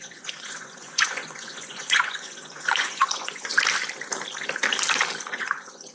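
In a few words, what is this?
bird bathing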